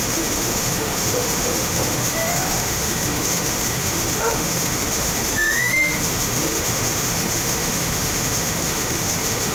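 Steady hiss of VHS tape playback with a faint hum underneath. A couple of faint, short rising chirps come about four and a half and five and a half seconds in.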